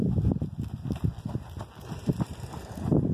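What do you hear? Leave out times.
A pony's hooves trotting on soft arena dirt.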